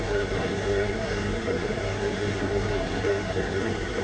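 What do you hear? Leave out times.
Electric fan running steadily: an even hum with a steady mid-pitched tone.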